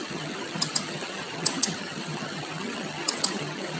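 Computer mouse clicking: four quick double clicks, a second or so apart, faint over steady room hiss.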